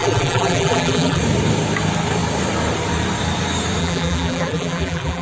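Steady outdoor background noise with a low hum underneath.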